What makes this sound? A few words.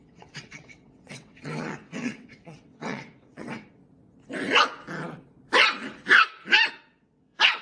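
dog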